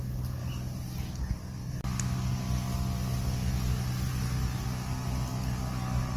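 A small engine running steadily with a constant low hum; its sound changes abruptly and gets a little louder about one and a half seconds in.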